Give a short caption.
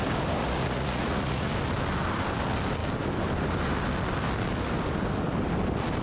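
Steady wind rushing over the microphone of a Kawasaki Ninja ZX-10R at riding speed, with the bike's engine running faintly underneath.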